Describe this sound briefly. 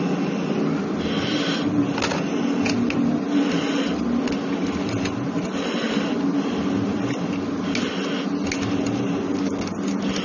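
Clicks, ticks and scraping of a cracked Oppo A3s touchscreen being pried off its frame with a plastic card, the glued screen letting go bit by bit.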